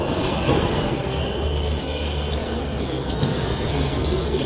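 Futsal play on an indoor hard court, echoing in a large hall: the ball being kicked and bouncing on the floor, and sneakers squeaking, with one sharp kick about two-thirds of the way through.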